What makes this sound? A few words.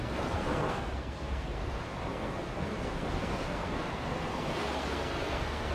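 surf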